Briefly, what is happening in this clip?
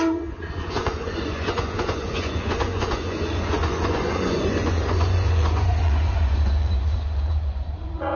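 Long Island Rail Road diesel locomotive's five-chime Nathan K5 air horn sounding the grade-crossing signal, long, long, short, long, over the low drone of the passing train.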